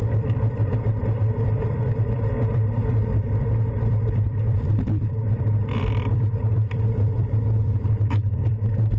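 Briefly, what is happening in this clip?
Steady, loud rumble of a bicycle rolling over city pavement, heard through a handlebar-mounted GoPro Hero 2: road vibration and wind on the camera.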